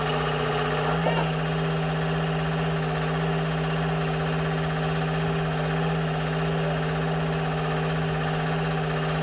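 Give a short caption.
Hy-Hoe 685B excavator's diesel engine idling steadily.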